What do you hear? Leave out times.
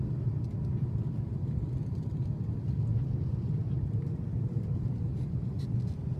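Steady low rumble of an airliner's cabin noise, engines and airflow heard from inside the cabin during the descent to land.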